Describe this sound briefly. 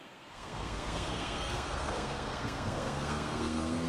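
Road traffic noise.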